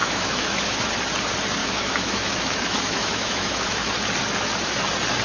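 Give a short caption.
Steady rain falling, an even hiss with tiny drop patters.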